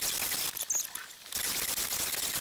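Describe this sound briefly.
Plastic wrap being pulled off its roll and drawn tight round a canoe frame: a continuous crackling hiss, broken by a few short pauses.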